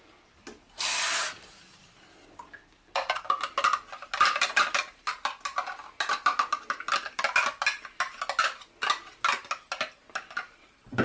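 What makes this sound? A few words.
spoon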